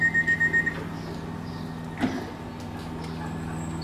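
Electric multiple unit's door warning sounding: a quick run of about eight high beeps lasting just under a second, the signal that the doors are closing. After it, the standing train's steady electrical hum, with one click a little after two seconds in.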